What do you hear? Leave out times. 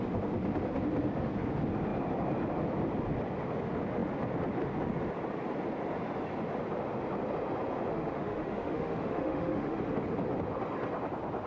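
Steam train of vintage carriages passing close and running away down the line.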